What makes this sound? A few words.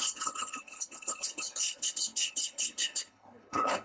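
fork on pot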